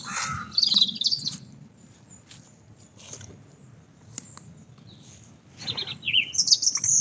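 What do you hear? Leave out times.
Small songbirds chirping in two spells of short high notes.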